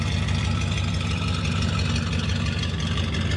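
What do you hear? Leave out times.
1982 Jeep J20 pickup's engine, just started, running steadily with a low drone.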